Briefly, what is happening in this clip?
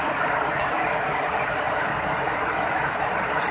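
Heavy rain falling steadily and splashing on waterlogged ground.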